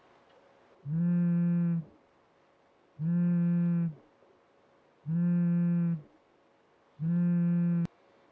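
Smartphone on a desk vibrating with an incoming call: five steady buzzes of about a second each, two seconds apart. The last buzz is cut off with a tap as the call is answered.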